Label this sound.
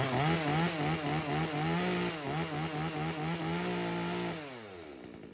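chainsaw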